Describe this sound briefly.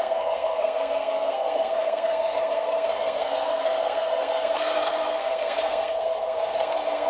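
Huina 1569 RC bulldozer's electric drive motors and plastic gearboxes whining steadily as it drives and turns on its tracks, with rattling and scraping.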